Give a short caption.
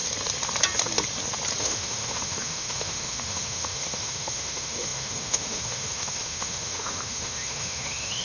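Whole cabbage cooking in hot liquid in a large aluminium wok: a steady hiss with bubbling, and a few light clicks and knocks scattered through.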